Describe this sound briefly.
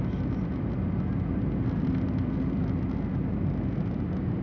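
Airbus A320 cabin noise during the approach with flaps extended: a steady rush of engines and airflow with a faint, even hum and whine.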